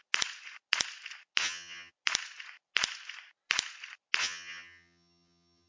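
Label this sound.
rifle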